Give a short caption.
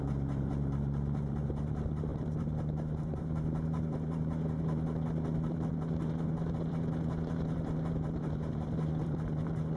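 Race car's engine running steadily at low, even revs, heard from inside the caged cabin.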